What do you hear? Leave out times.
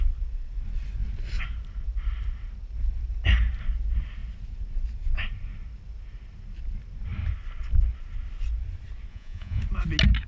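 A rider breathing hard, with short puffs and grunts, while lifting a fallen Yamaha dirt bike back upright.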